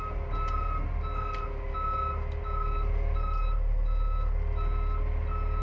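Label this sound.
backup alarm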